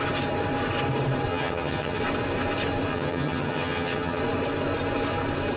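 A steady mechanical hum with a thin, even tone, under faint scattered clicks.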